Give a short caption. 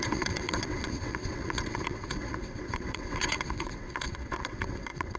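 Riding noise from a moving motorbike on its mounted camera's microphone: a steady low rumble of road and wind noise, broken by frequent sharp clicks and crackles.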